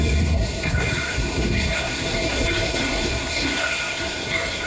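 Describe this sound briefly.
Shay geared steam locomotive ringing its bell in a steady, repeating rhythm.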